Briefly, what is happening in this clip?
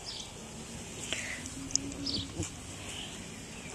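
Outdoor garden ambience with scattered short bird chirps and a faint steady high hiss.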